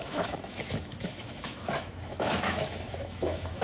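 Light handling noise of small plastic plant pots in card sleeves being picked up and cleared off a wooden table: scattered soft clicks, a louder brief rustle about two and a half seconds in, and a sharp click near the end.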